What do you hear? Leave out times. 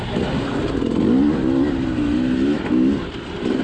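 Two-stroke enduro motorcycle engine under constant throttle work.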